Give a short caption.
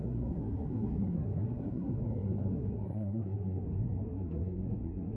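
Steady drone of a Mitsubishi Pajero's engine and tyres heard from inside the cabin while driving.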